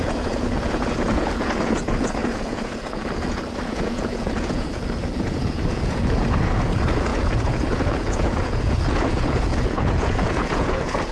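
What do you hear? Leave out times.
Mountain bike descending a dirt trail at speed: wind buffeting the microphone and tyres rumbling over the ground, with scattered clicks and rattles from the bike.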